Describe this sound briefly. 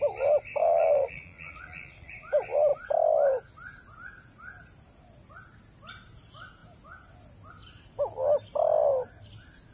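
Dove cooing.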